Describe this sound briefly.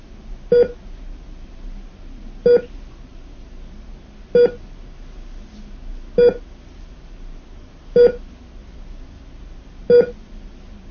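Bedside patient monitor sounding its heartbeat tone.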